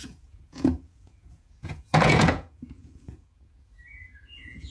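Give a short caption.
Irregular knocks and clatters of parts and tools being handled while setting up a vacuum bleeding rig for a motocross rear shock.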